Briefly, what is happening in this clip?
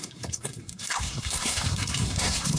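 Hands splashing and sloshing in shallow muddy water, scooping at small fish, in a few irregular splashes.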